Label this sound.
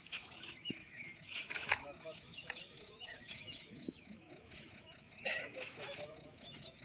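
cricket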